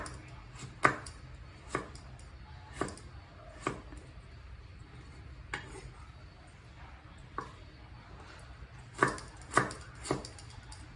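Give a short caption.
Meat cleaver slicing a fresh root on a wooden chopping board.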